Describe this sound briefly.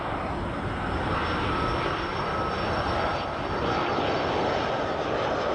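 An Airbus A330-300's Rolls-Royce Trent 700 turbofan engines on landing approach, passing low overhead with steady jet noise. A whining tone slides down in pitch as the aircraft goes by.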